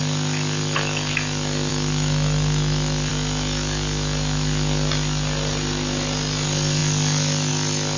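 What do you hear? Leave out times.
A steady electrical hum with a hiss over it.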